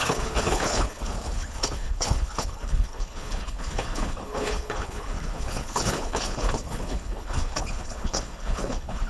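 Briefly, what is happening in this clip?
Passenger coaches of a steam-hauled train rolling slowly past close by: a steady low rumble with wheels clicking over the rail joints, and a few short wheel squeals.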